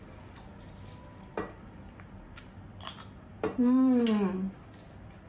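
Metal spoon scraping and clicking against a plate and banana leaf while gathering the last of the rice, a few sharp clicks. About three and a half seconds in, a closed-mouth hummed "mmm" lasting about a second, falling slightly in pitch.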